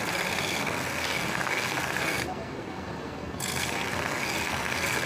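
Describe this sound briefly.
Belt grinder's abrasive belt grinding a steel knife blade, grinding a distal taper that thins the blade toward its tip.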